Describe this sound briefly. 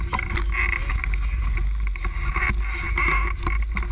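ATV engine running as the quad rides along a dirt trail, with frequent short knocks and rattles.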